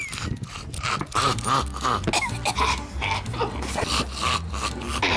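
A man coughing and clearing his throat, close to the microphone, in rough irregular bursts.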